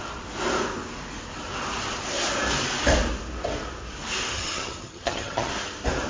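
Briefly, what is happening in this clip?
Two grapplers rolling on foam mats.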